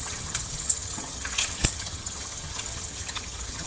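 Chicken drumsticks deep-frying in hot oil in a kadhai: a steady sizzle full of small crackles and pops as the pieces are turned over with a wire strainer. A single sharp click about two seconds in stands out above the sizzle.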